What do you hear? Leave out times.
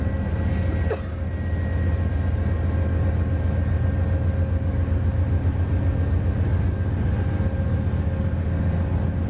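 Amtrak Amfleet II passenger coaches rolling past at close range: a steady, loud rumble of wheels on rail with a deep drone and a few steady higher tones.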